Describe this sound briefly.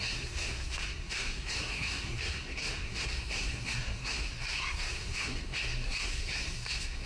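Steam locomotive hauling the train.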